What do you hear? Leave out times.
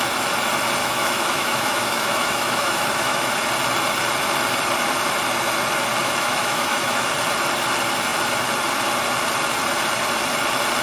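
Light, steady water spray from a car wash hitting a car's body, heard from inside the car as an even hiss that does not let up.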